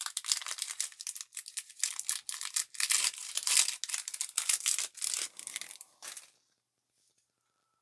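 Foil wrapper of a Pokémon trading card booster pack being torn open and pulled apart by hand: rapid crinkling and tearing that stops about six seconds in.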